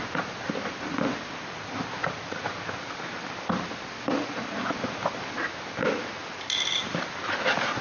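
A blade cutting the packing tape on a cardboard box, and the box being handled and its flaps opened: scattered scrapes, taps and sharp knocks on the cardboard, the loudest in the middle. A brief high squeak comes about two-thirds of the way through.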